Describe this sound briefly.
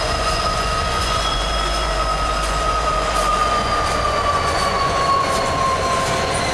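Norfolk Southern SD60E diesel locomotive passing slowly at the head of a welded rail train.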